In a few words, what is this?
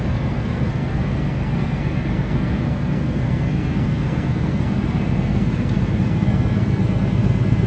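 truck engine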